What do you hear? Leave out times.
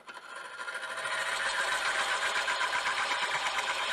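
A hollowing tool cutting inside a wooden vessel spinning on a wood lathe: a loud, rough, chattering scrape of steel on wood.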